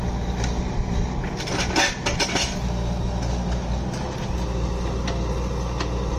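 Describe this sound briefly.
Kubota U17-3 mini excavator's three-cylinder diesel engine running steadily under hydraulic load as the bucket and thumb grip and pull a wooden fence post.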